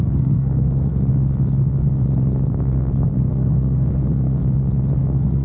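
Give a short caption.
Quicksilver Sport 2S ultralight's two-stroke engine and propeller running steadily in flight, heard close up from the airframe.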